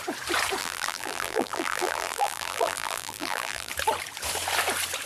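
Shallow muddy stream water splashing and sloshing as a person crawls through it on hands and knees, with a few sharper splashes. Many short falling squeaks sound through it, several a second.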